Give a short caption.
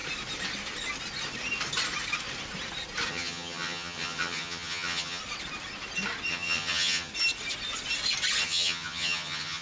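Manure spreader running: constant mechanical clatter of its moving parts, with irregular knocks and short high squeaks.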